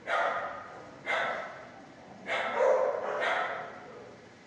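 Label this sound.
dog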